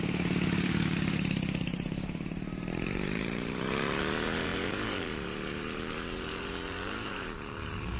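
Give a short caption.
A motor vehicle's engine comes in suddenly and runs under load.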